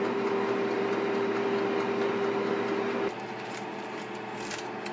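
Countertop air fryer running, a steady fan hum with a low held tone, which stops abruptly about three seconds in. Then quieter room tone with a few light scrapes of a spatula sliding under a baked cookie on parchment paper.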